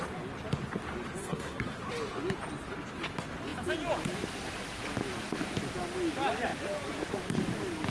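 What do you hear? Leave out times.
Players calling and shouting to each other during a mini-football game, with scattered sharp thuds of the ball being kicked.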